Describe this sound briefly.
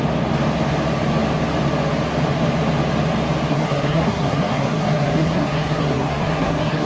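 A steady machine hum with a constant hiss, unchanging throughout.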